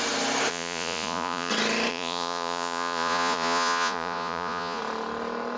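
The 5.7-litre Hemi V8 of a Dodge Durango R/T accelerating hard past and away, its revs climbing and then dropping at the 8-speed automatic's upshifts, the second shift about three and a half seconds in. It is quieter after that shift as the SUV pulls away.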